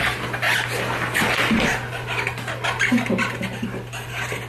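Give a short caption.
Bernese mountain dog mouthing and pushing a big red rubber ball across a wooden floor: irregular rubbing and scraping of teeth and jaws on the ball.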